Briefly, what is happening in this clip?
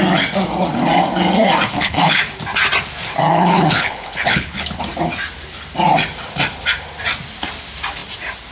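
Two 13-month-old Patterdale terriers growling as they play-fight over a chew stick. The growls come in rounds.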